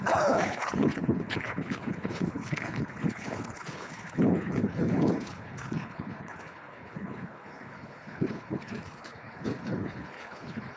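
Footsteps crunching on gravel as people walk away, with a few short bursts of low voices between them.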